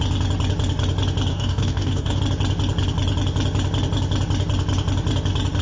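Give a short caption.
A 2018 Harley-Davidson Sportster Iron 883's air-cooled 883 cc V-twin idling steadily through a Cobra Speedster Short dual exhaust, with an even, rapid run of exhaust pulses and a steady low hum. The ECU is tuned with a Vance & Hines Fuelpak FP3 to a lowered idle of 800 rpm.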